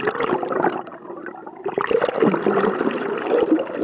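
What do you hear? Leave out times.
Muffled rushing and bubbling of water around a camera held underwater, continuous with two brief dips in level.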